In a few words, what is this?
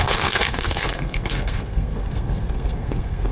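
foil wrapper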